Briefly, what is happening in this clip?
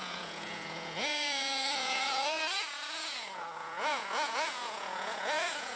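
HPI Savage X 4.6 nitro RC monster truck's small 4.6 cc two-stroke glow engine revving up and down as it is driven. Its high-pitched whine rises and falls again and again, with several sharp climbs in pitch.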